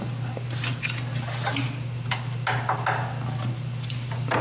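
Light metallic clicks and scrapes of a steel feeler gauge working against the valve rocker arms and valve stems of a Briggs & Stratton engine while the valve lash is set, a handful of sharp clicks coming mostly in the second half. A steady low hum lies underneath.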